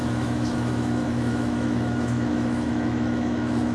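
Electric pottery wheel running with a steady motor hum.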